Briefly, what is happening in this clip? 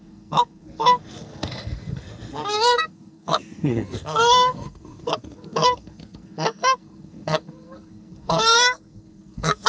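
Canada goose honking repeatedly.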